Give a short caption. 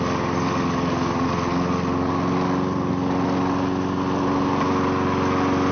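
A walk-behind push mower's small gasoline engine running loud and steady while it cuts grass.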